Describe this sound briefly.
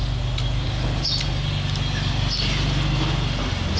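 Spoon and fork clinking and scraping against a plate while eating.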